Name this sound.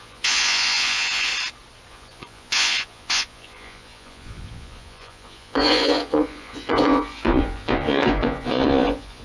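aerosol spray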